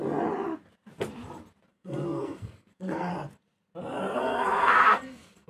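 A person undergoing ruqyah growling and groaning in about five hoarse vocal bursts with short gaps between them. The last burst is long and builds to the loudest point near the end.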